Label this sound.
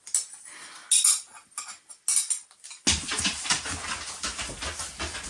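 dog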